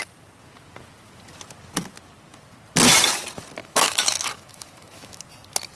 Valici, Rjecina river, Walking on ice
Walking and braking ice - frozen Rjecina river.